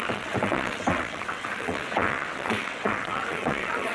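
A string of irregular sharp thuds from boxers' feet on the ring canvas and gloves landing, over steady crowd noise with voices in it.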